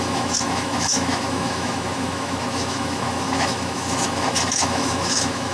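Scissors cutting through sock fabric: a handful of faint, short snips spaced irregularly, with soft handling of the cloth between them.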